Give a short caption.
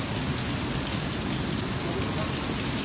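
Torrential rain and gusting wind of a Mediterranean hurricane-like storm, a steady rushing noise.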